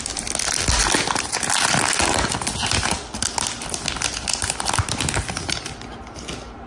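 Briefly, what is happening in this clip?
A foil-wrapped NBA Hoops trading card pack being torn open by hand.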